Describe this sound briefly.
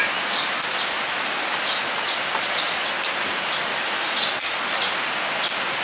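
Bonsai pruning shears snipping ficus twigs.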